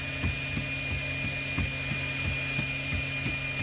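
3D printer running: a steady motor and fan hum with a thin high whine and faint ticks about three times a second, the stepper motors making short jerky moves instead of smooth infill, a fault the owner traces to G-code from Slic3r.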